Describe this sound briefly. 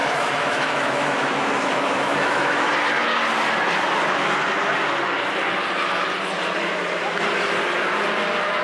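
Four-cylinder stock cars racing on a short oval track, their engines running hard, with engine pitch rising and falling as cars go past.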